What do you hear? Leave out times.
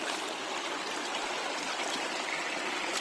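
River water flowing steadily.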